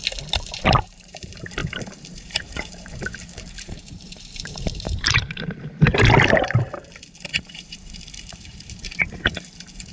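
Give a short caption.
Underwater sound through a camera housing.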